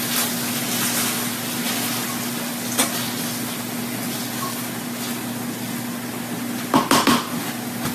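A wooden spatula scrapes a sausage and tomato sauce mixture out of a skillet into a metal baking pan, faint over a steady low hum. About six and a half seconds in, three sharp knocks of pan and utensil.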